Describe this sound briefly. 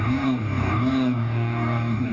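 2007 Sea-Doo RXT personal watercraft's engine running hard under the onboard camera.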